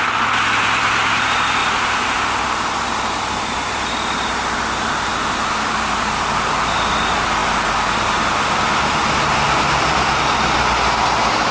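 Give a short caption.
Vehicle on a highway.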